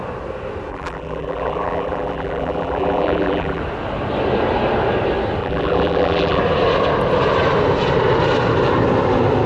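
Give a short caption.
Jet airliners on final approach passing over, their engines running in a steady, loud rush. The sound is cut between several aircraft.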